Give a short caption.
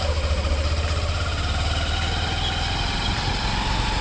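Motorcycle engine running with a steady low rumble as the bike rides along.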